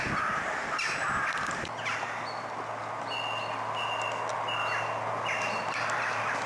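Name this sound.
bird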